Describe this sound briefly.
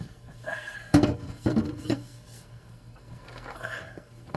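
Kitchenware being handled in a stainless-steel sink: a plastic colander and a small glass jar knocked and set down.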